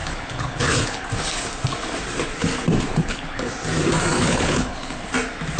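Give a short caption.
Cardboard box being handled on a table: irregular scrapes, rustles and knocks.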